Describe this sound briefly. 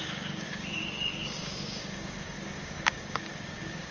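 Forest ambience: a steady, high-pitched insect drone throughout.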